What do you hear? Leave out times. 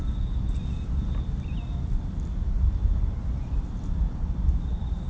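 Noise from a gallery sound installation: a constant low rumble with a thin, steady high whine over it and short chirps scattered through.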